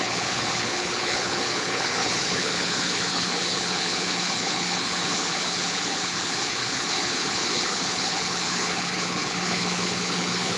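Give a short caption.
Vertical water pumps and their electric motors running: a loud, steady hum with an even hiss over it.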